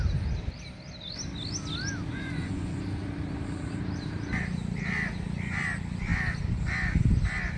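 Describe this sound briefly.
Birds calling outdoors.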